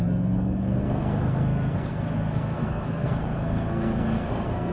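Supercharged 5.4-litre V8 of a 2009 Ford Shelby GT500 pulling under acceleration, heard from inside the cabin over road noise. Its steady note near the start breaks up into a rougher sound about a second in.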